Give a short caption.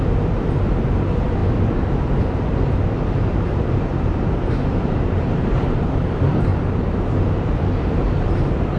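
Steady running noise heard inside an R211A subway car as it travels along open track: a continuous low rumble of wheels on the rails.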